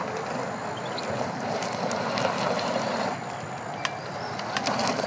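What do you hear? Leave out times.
1/8-scale Absima CR1.8 RC rock crawler's electric motor and drivetrain whining as it crawls over loose gravel, with small stones clicking and crunching under the tyres.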